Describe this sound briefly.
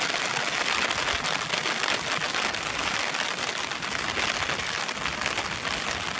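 Heavy rain falling steadily, a dense even hiss of drops.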